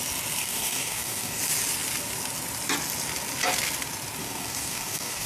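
Oil-coated vegetables sizzling on a hot grill grate: a steady hiss with three sharp crackles, about three, three and a half and five seconds in, as dripping oil flares up in the fire.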